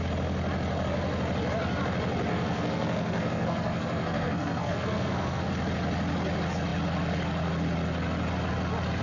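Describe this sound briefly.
The four Wright R-3350 radial engines of a Boeing B-29 Superfortress running at low power as it taxis past, a loud, steady, deep engine sound with propeller beat.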